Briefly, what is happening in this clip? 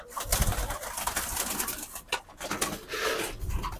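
Domestic pigeons cooing in their wire loft cages, mixed with stretches of rustling noise.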